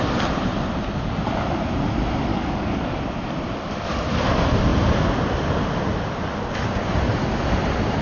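Sea waves washing ashore with wind rumbling on the microphone, the surf swelling a little about halfway through.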